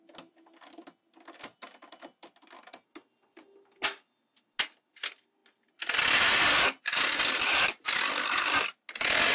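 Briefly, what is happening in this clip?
Small magnetic balls clicking and clacking as chains of them snap onto rows of others, in scattered single clicks and short rattles.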